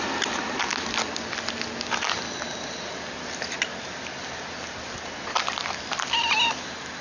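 Cat giving one short meow about six seconds in, amid a scattering of sharp clicks and taps.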